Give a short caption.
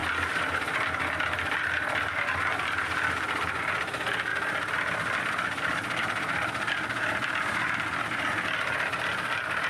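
Concrete mixer running: a small single-cylinder stationary diesel engine drives the rotating drum as it mixes concrete, in a steady unbroken run.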